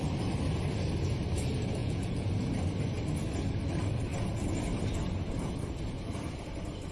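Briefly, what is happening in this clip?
Southern Class 455 electric multiple unit running along the station tracks.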